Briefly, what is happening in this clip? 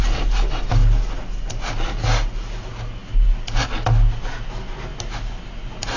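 Scattered clicks of a computer keyboard and mouse in use, with a few soft low thumps.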